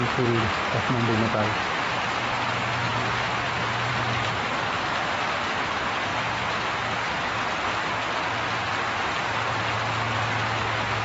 Soundscapes > Nature
AMB-Rainfall at a corn field, Kathmandu, Nepal - 26Jun2025,1925H
An evening rainfall on a corn field. Recorded with Shure Motiv microphone connected to an iPhone.
Corn, AMB, Nepal, Rain, Field, Kathmandu